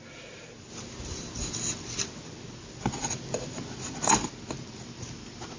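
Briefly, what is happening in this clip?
A knife blade cutting the tape seals on a cardboard retail box: a few sharp scrapes and clicks with faint scratching between them.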